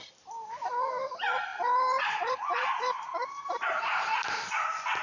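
An animal's high, drawn-out whining calls mixed with many short yelps.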